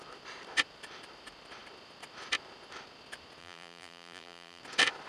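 Graphite pencil on paper while sketching short strokes: faint, scattered ticks as the point touches down and lifts, the clearest about a second in, halfway through and near the end.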